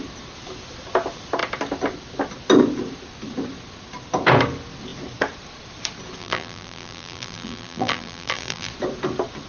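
Scattered metallic clicks and taps as a threading die is worked by hand onto a step stud held in a locked lathe chuck, with two louder knocks near the start and around the middle.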